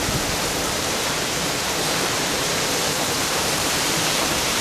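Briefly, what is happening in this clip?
Typhoon wind and driving rain: a steady, heavy rush of storm noise.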